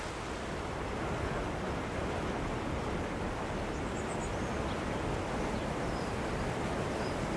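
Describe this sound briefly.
Steady rush of water pouring over a canal weir.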